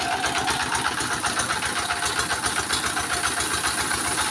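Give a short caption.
Single-cylinder horizontal diesel engine running steadily with a rapid, even firing pulse, driving the sawmill.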